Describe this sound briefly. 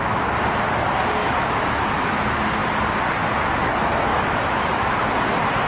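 Steady road traffic noise from cars driving past close by, a constant hiss of tyres and engines.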